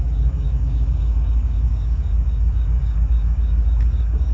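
Crickets chirping steadily, about three chirps a second, over a steady low rumble.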